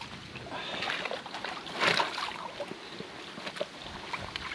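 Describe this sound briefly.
Water sloshing and splashing at the lake edge as a small carp is lowered into the water and released.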